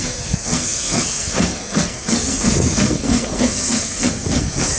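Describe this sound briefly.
A 1943 Robert Stephenson & Hawthorns saddle tank steam locomotive hissing steam.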